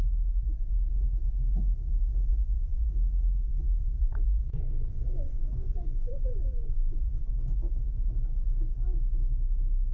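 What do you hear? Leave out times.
Inside the cabin of a Mahindra off-roader driving over a rough dirt track: a loud, steady low rumble from the engine and the bumpy ground, with a few sharp knocks as the vehicle jolts.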